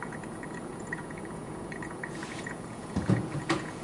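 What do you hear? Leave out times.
Brewed coffee dripping from a Kalita Wave pour-over dripper into the mug below as the coffee bed drains, faint scattered drips.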